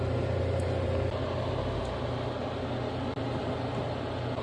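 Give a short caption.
Steady low mechanical hum, with a faint steady higher tone over it.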